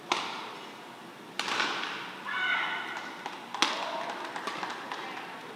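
Badminton racket strikes on a shuttlecock during a rally: three sharp hits, about a second apart and then two seconds apart, each echoing in a large hall, with a brief high squeak between the second and third.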